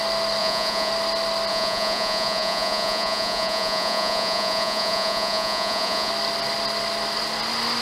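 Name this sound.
cooling fan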